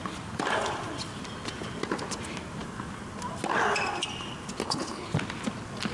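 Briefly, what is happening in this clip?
Tennis rally on a hard court: a series of sharp racquet strikes on the ball and ball bounces, with a player's short grunt on a couple of the shots.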